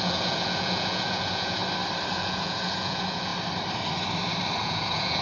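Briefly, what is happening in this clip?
Kubota DC-93 combine harvester running with a steady mechanical drone of its diesel engine and threshing machinery, growing fainter as the machine moves away.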